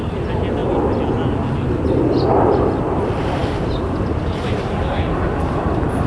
大同路海濱公園, Taitung City, Taitung County - Square in the park
Square in the park, Fighter flying past, Traffic sound, Birdsong, Tourist
Zoom H2n MS +XY
臺東縣, 臺灣, 18 December 2020